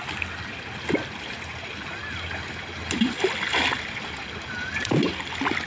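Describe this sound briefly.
Splashes in a canal's still water as things are thrown in.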